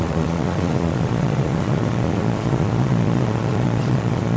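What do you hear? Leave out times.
Steady low engine hum of a river cruise boat under way, heard on board over a constant rush of wind and water.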